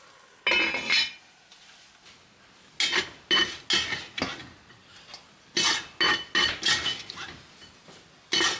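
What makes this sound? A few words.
rice cooker pot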